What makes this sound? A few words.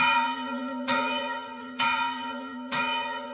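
church bell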